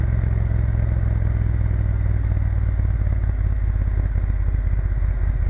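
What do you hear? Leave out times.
Triumph Bonneville T120 parallel-twin engine running steadily at road speed.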